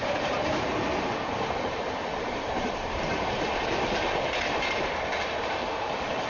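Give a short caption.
Passenger trains running at speed on parallel tracks, heard from aboard one of them: a steady rumble of steel wheels on rail.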